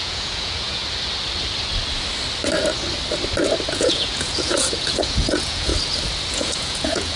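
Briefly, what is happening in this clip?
Onions, garlic and nettle sizzling in a metal camping pot over a wood-gas stove.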